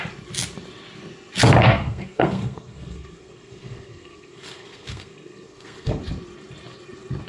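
Kitchen knife cutting through cold, partly frozen pumpkin on a wooden board: scattered crunching cuts and knocks, the loudest about one and a half seconds in. The frozen flesh makes the blade go through with difficulty.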